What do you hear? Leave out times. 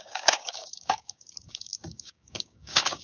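Karambit knife slashing through water-filled plastic soda bottles: sharp cracks and crunches of the plastic being cut, with water spraying and splashing out over concrete.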